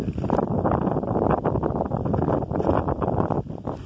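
Wind buffeting the microphone: a loud, rough, gusting rumble that eases briefly near the end.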